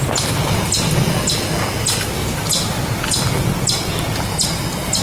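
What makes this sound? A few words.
chipmunk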